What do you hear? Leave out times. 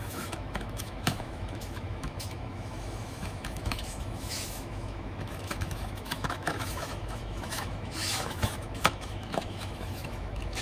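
Card CD sleeves and discs being handled: short papery swishes as discs slide out of the sleeves and the card rubs against fingers, with a few light clicks and taps.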